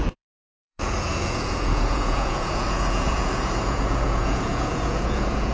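Steady rumble of a diesel train running at the station, heaviest in the low end. The sound cuts out completely for under a second shortly after the start, then carries on unchanged.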